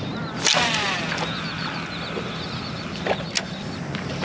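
A cast with a fishing rod: a quick swish about a second in, then line running off the reel with a whir that falls in pitch as the lure flies out, and a sharp click a few seconds later.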